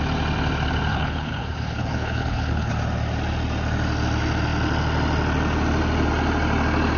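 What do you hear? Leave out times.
John Deere 5075E tractor's diesel engine running steadily as it works the front loader.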